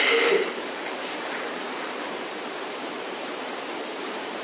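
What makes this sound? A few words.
room tone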